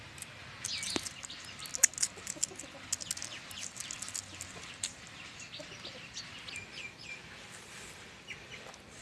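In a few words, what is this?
eggshell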